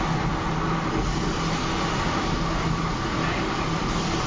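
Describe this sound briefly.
Steady running sound of a 1905 BC Electric interurban car under way, heard from inside: a continuous hum of the electric traction motors and gearing over the rumble of steel wheels on rail.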